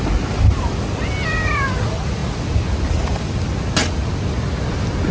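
A cat meowing once, a single falling call about one and a half seconds in. A sharp click follows about four seconds in.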